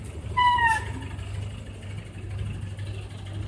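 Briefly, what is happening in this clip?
Street traffic.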